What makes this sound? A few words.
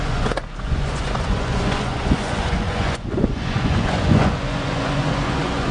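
background noise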